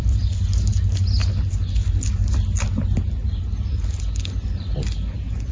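Goat kid chewing pieces of apple, with small irregular crunching clicks over a steady low rumble.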